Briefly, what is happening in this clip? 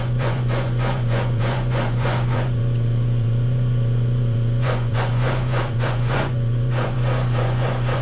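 Baldor 1800 rpm bench buffer running with a steady motor hum while a straight razor is polished on its unsewn cloth wheel loaded with red rouge.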